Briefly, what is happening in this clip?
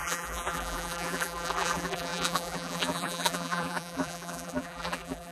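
Small hard wheels rolling over skatepark concrete.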